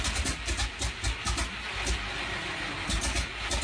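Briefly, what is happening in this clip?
The rebuilt engine of a J.G. Brill Model 55 railcar being cranked over, with irregular loud pops as cylinders fire now and then without the engine catching.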